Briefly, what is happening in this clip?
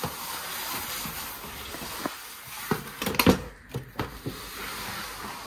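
Clothes rustling as laundry is taken out and handled.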